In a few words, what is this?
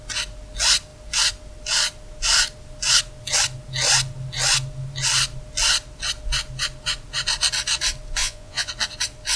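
marker on paper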